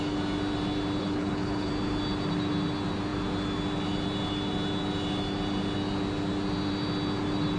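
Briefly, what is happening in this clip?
HOMAG CENTATEQ CNC machining centre running while it machines a cabinet panel: a steady, unbroken machine hum with a constant high whine over it.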